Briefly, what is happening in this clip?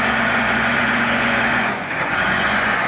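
JCB backhoe loader's diesel engine running while it digs and loads mud with its front bucket.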